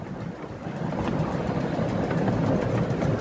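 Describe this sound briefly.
10¼-inch gauge miniature steam train running along the track, with a steady rumble and rattle of the locomotive and carriages.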